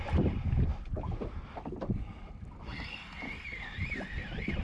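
Wind buffeting the microphone on a small boat at sea, in irregular low gusts, strongest in the first second. A thin wavering high tone comes in about three seconds in and lasts over a second.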